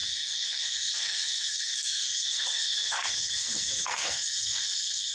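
Steady high-pitched insect chorus, with two short louder sounds about three and four seconds in.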